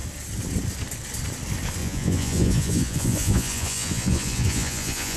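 Footsteps on wet asphalt, a run of irregular low thuds under a steady outdoor hiss with wind rumble on the microphone.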